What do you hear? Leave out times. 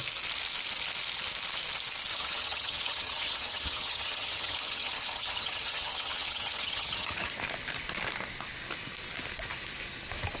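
Karaage chicken pieces deep-frying in a small pot of oil with a lot of water mixed in. The oil gives a dense, steady sizzle with fine crackling as the water boils off.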